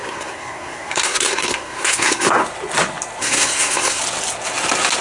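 Tissue paper and cellophane candy bags rustling and crinkling on and off as they are handled in a cardboard box.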